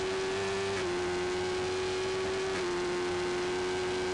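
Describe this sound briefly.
Suzuki GSX-R1000 K3 inline-four engine at racing speed, heard from the bike itself with wind rushing over the camera.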